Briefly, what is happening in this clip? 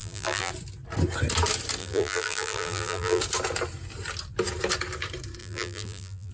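A cordless power driver backing out the screws that hold a dryer vent periscope to the wall.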